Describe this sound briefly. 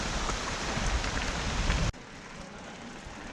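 Riding noise of a mountain bike on a gravel track: a steady rushing hiss of tyres on gravel and air over the camera.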